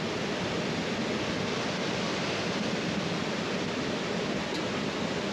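Shallow river water rushing over rocks, a steady, even rush with one short click a little before the end.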